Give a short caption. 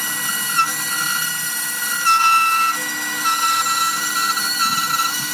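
Bandsaw running and cutting through a sheet of wood along a curve: a steady machine whine under a rasping cut that comes and goes as the board is fed and turned.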